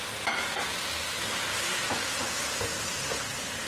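Garlic chive flowers, squid and pickled mustard greens sizzling in a wok as they are stir-fried. A sharp knock of the utensil against the pan comes about half a second in, then a smaller one, and a few light taps and scrapes follow.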